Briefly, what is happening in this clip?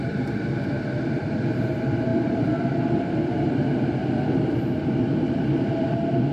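Inside an E233-series electric commuter car, the train running with a steady rumble of wheels on rail and the whine of the traction motors.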